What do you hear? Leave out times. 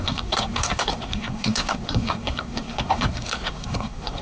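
Computer keyboard being typed on in irregular runs of key clicks with short pauses between them, as a sentence of text is entered.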